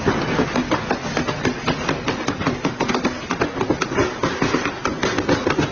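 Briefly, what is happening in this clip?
Plastic clips and trim snapping and knocking as a black lower grille is pressed by hand into a plastic car bumper cover.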